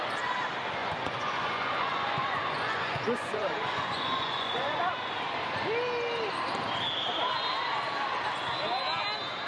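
Busy indoor volleyball hall: volleyballs thudding as they are served, hit and bounced on several courts, sneakers squeaking on the court floor, and many voices calling and chattering, echoing in the large hall.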